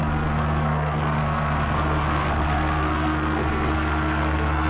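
John Deere 7710's 8.1-litre six-cylinder diesel engine running steadily while the tractor pulls a heavy single-furrow deep plough, passing close by.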